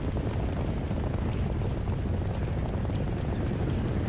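Steady low rumble of a harness track's mobile starting gate truck driving ahead of the field of pacers toward the start.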